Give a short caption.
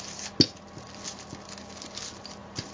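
Wooden rolling pin rolled back and forth over parchment paper, flattening dough between the sheets.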